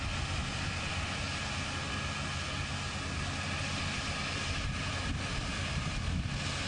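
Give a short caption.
ARN445 rice combine harvester running steadily as it cuts and harvests rice: a constant engine drone with the noise of the working cutting and threshing machinery.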